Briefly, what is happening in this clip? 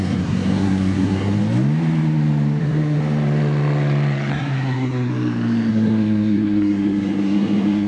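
McLaren 675LT's twin-turbo V8 idling steadily, with a few short blips of the throttle.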